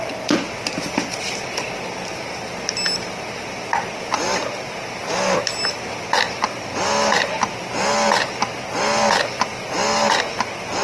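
Spectra wearable breast pump running in massage mode: its motor whines up and down in a steady cycle of about one stroke a second, each with a small click, a rather noisy pump. Before it starts there is a sharp click about half a second in and a short beep.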